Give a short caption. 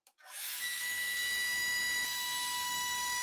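Woodworking power tools in quick succession.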